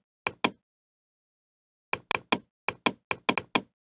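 Computer mouse clicking: three sharp clicks in the first second, then a quick run of about ten clicks between two and four seconds in.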